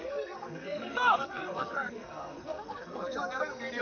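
A crowd of people talking at once, many voices overlapping.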